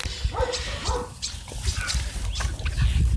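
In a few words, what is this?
dog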